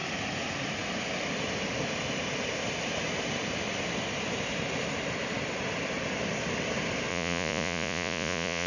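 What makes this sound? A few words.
firework fountain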